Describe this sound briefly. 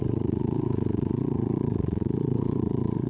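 Dirt bike engine running hard in an off-road race, its pitch rising and falling again and again as the rider opens and closes the throttle.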